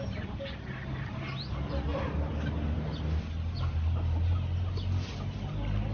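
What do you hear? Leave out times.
Chickens clucking in the background.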